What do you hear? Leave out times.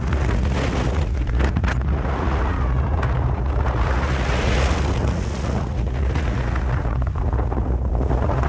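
Heavy wind rushing over the microphone of a tandem paraglider spinning through SAT manoeuvres.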